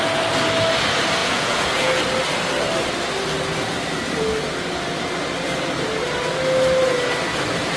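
Model trains running around a layout's track, a steady rolling and motor whir, with a faint tune of short notes over it.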